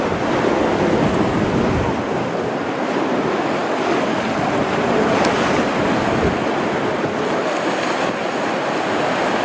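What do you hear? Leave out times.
Sea waves washing and breaking on the shore, a steady rush of surf, with wind blowing across the microphone.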